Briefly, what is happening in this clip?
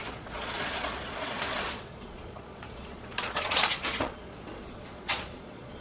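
Plastic bag of shredded cheese rustling as cheese is shaken out of it into a bowl.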